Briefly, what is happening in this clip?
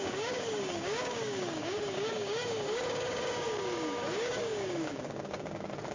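Stationary motorcycle engine revved hard and loud.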